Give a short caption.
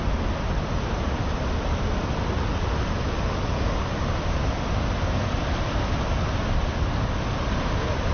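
Steady roar of Niagara Falls' falling water, with wind rumbling on the microphone.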